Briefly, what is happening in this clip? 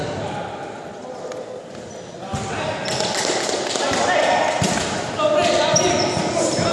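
A basketball bouncing on a hardwood gym floor during free throws, with people's voices talking in the gym.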